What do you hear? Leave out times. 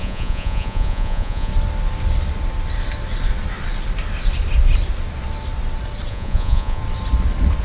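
Songbirds chirping again and again over a constant low, fluctuating rumble, with a faint steady hum underneath.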